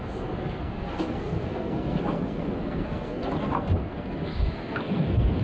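Wind buffeting the microphone: a steady low rumble and hiss, with a few faint clicks.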